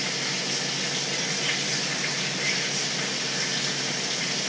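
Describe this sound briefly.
A steady, even hiss.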